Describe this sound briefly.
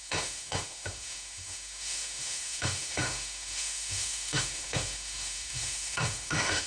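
Minced garlic and ginger frying in oil in a nonstick pan, a steady sizzle, while a slotted spatula stirs them, knocking and scraping against the pan about a dozen times.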